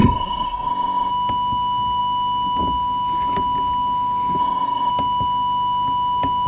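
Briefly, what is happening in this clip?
Steady, unbroken audio test tone from the radio test set and audio oscillator, used to check the CB transmitter's deviation.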